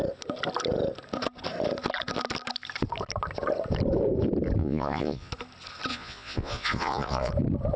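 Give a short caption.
Pool water sloshing and gurgling around a camera that dips in and out of the water, heard through the camera's own microphone. Many sharp knocks and clicks sound against the camera as a dog mouths and bites at it.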